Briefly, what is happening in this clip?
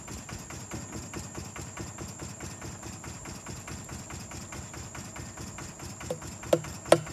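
Hammer blows on nails driven into a tree trunk to fix a metal sign.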